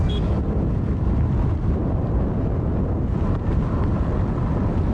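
Wind buffeting the camera microphone: a steady, loud, low rumbling noise.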